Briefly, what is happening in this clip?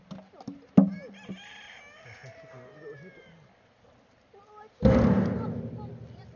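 Empty galvanized steel water tank being tipped over and set down on cinder blocks.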